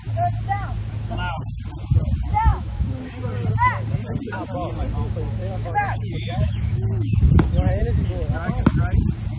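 Voices shouting and yelling during Redman attack training, over a steady low hum, with two sharp strikes near the end, each a single crack, that fit a baton hitting the padded Redman suit.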